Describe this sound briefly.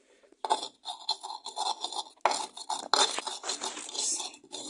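A stone pestle grinding seasoning in a glazed clay molcajete, rubbed round and round in quick rough scraping strokes against the scored bowl.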